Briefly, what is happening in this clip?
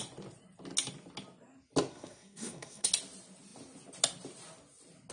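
Spanner and hand tools working on a V-50 moped engine's aluminium crankcase.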